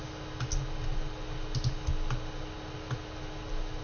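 Scattered clicks of a computer mouse and keyboard, about six short clicks in uneven succession, over a steady electrical hum.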